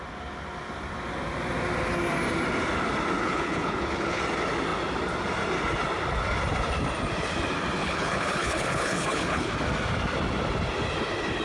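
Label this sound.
freight train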